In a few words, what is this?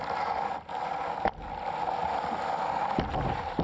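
kayak hull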